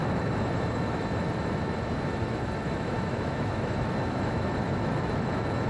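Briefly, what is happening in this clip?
Electric motor and propeller of a HobbyKing Breeze RC glider, recorded by the camera on board in flight.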